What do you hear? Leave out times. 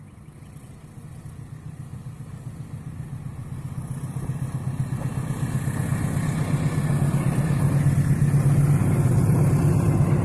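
A diesel locomotive hauling a cement freight train through the station without stopping.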